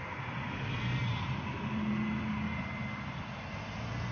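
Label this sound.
car engine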